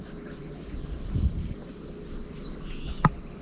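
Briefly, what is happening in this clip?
Insects trilling steadily in the background.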